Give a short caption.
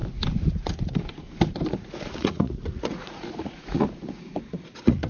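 Scattered knocks and clicks of gear being handled and feet shifting inside a plastic fishing kayak.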